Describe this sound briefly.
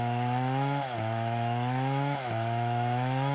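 Stihl MS720 chainsaw ripping lengthwise along a palm log at full throttle.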